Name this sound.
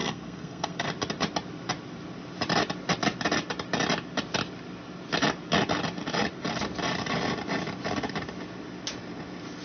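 handling noise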